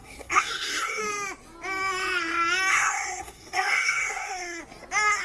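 A baby crying hard in four long, high wails with short breaths between them, upset at having her head held still while her ears are readied for piercing.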